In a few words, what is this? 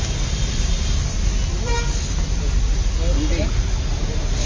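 traffic noise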